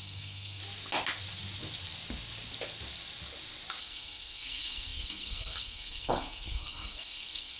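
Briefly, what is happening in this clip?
Beef burger patties and bacon sizzling on a hot round flat-top griddle.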